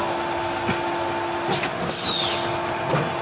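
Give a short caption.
Concrete pan mixers and tile-press machinery running steadily, mixing damp terrazzo concrete mix with a constant machine hum.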